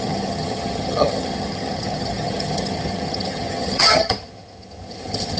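A sword blade striking a wooden pole target about three and a half seconds in: one sharp, loud crack as the blade bites deep into the wood without cutting all the way through.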